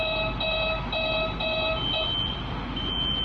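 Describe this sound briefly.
Metro train door warning beeps over the steady hum of the train.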